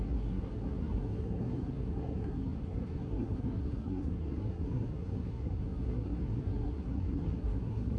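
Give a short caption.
Steady cabin noise of an Airbus A321 airliner: a loud, even rumble, heaviest in the low end, with no sudden events.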